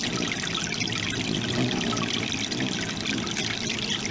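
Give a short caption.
Water trickling and splashing steadily from the tiers of a three-tier garden fountain into its basin, with a thin high-pitched note that comes and goes above it.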